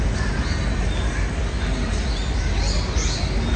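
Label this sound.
bird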